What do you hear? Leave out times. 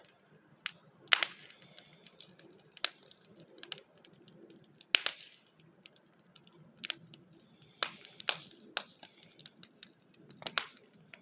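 Wood fire burning in a mesh-screened fire pit, crackling with irregular sharp pops and snaps over a soft low rush of flame.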